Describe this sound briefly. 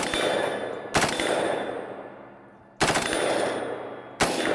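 Colt M16 rifle firing 5.56 mm 62-grain steel-core penetrator rounds in fully automatic.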